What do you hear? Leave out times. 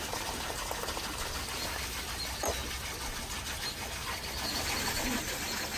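Liquid being poured into a vessel.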